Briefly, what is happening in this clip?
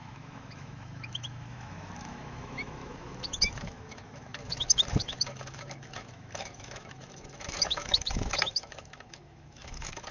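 Wire bird cage rattling and scraping in irregular bursts as a common kestrel attacks it and the caged European goldfinch flutters against the bars in panic, with a few short high chirps early on.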